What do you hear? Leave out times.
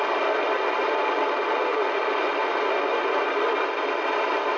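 Steady loud hiss of static.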